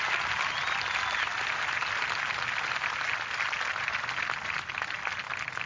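Crowd applauding, holding steady and then dying down near the end.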